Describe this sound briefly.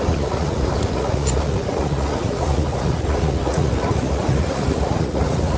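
Wind buffeting the microphone aboard a small fishing boat.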